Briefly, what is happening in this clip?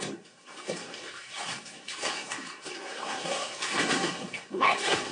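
Bath water splashing and sloshing in irregular surges as a cocker spaniel puppy paddles about in a bathtub.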